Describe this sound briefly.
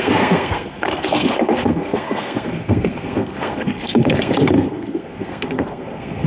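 A hooked freshwater drum splashing at the surface beside a plastic kayak, with irregular knocks against the hull.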